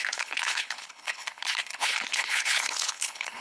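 Plastic packaging crinkling as it is handled: a bubble-wrap pouch and a small clear zip bag rustled between the fingers, in quick, irregular crackles.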